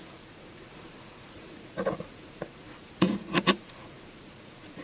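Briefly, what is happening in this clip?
Soft clicks and taps in a few short clusters, about four groups, from a spool of craft thread being handled and the thread being cut with small scissors.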